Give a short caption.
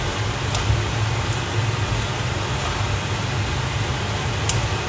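Stir-frying noodles and cabbage in a wok on an induction cooktop: a steady fan-like hum with a hiss over it, and a few sharp clicks of the utensil against the pan.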